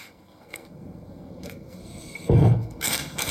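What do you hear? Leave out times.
Paper wrapping rustling and tearing as a sub sandwich is unwrapped at the table.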